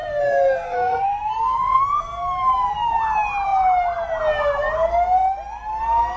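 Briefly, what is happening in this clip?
Several emergency-vehicle wail sirens overlapping, each slowly rising and falling in pitch.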